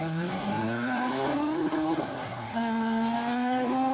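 Car engine revving hard as the car launches from a standing start on a sprint course. It climbs steadily in pitch, breaks briefly for a gear change about two seconds in, then holds at high revs.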